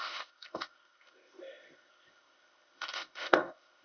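A steel-tip dart striking a Winmau Blade 5 bristle dartboard once, a short sharp thud about three and a half seconds in. Before it, faint brief rustles and small clicks.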